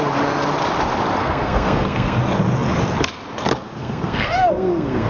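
Skateboard wheels rolling on concrete, then two sharp clacks of the board about half a second apart, followed near the end by a short call from a person that rises and falls in pitch.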